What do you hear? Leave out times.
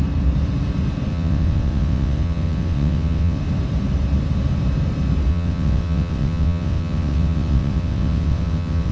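Steady low roar of an airliner's jet engines and rushing air heard from the cockpit jumpseat during the climb after takeoff.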